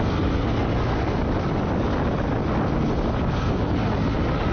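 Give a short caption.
Motorcycle riding through city traffic: steady engine, road and wind noise.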